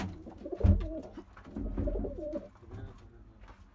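Domestic pigeons cooing in a small loft, several wavering coos overlapping, with a low thump about a second in and another near two seconds; the cooing fades toward the end.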